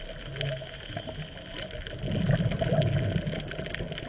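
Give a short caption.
Scuba diver breathing underwater through a regulator.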